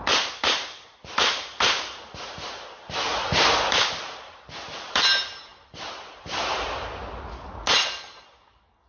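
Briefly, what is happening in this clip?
Smith & Wesson 929 revolver firing 9x19 mm rounds, shots coming in quick strings of two to four with short gaps between.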